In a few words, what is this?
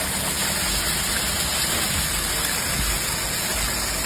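pouring water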